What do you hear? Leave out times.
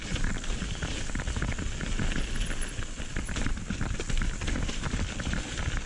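Mountain bike riding fast down dirt forest singletrack: tyres rolling and crunching over the trail, the bike rattling over bumps, and wind rumbling on the helmet camera's microphone.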